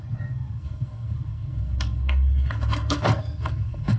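A handful of light clicks and taps starting about two seconds in, as a spoonful of turmeric powder is tipped into a plastic mixing bowl, over a steady low hum.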